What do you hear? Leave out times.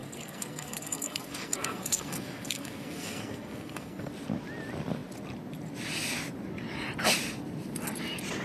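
Dogs playing in deep snow: short scuffling and snuffling bursts as a black-and-tan dog ploughs and digs its face through the snow, with a few brief high whimpers.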